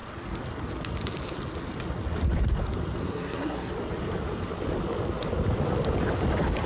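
Wind buffeting the microphone over the running noise of a bicycle on the move, with a loud low thump about two and a half seconds in and a few faint clicks.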